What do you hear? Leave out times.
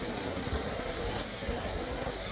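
Open-air beach ambience: a steady rush of wind and surf.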